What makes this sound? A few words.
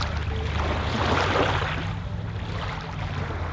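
lake waves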